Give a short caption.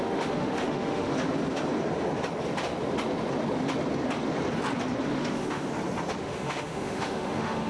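Irish Rail 201 class diesel locomotive passing at speed with a train of InterCity coaches.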